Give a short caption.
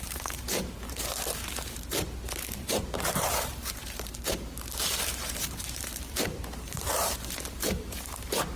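Floam slime, slime packed with tiny foam beads, being squeezed, folded and stretched by hand, giving an irregular run of crunchy crackles and pops as the beads are pressed together.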